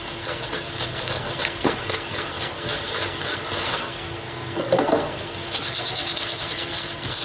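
Brush scrubbing a corroded, water-damaged phone motherboard: repeated scratchy back-and-forth strokes, with a quick run of rapid strokes about five and a half seconds in.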